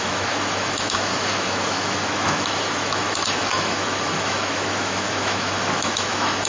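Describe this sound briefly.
Computer mouse clicking, mostly quick double-clicks, six or so spread through the stretch with a couple of single clicks, over a faint steady hum.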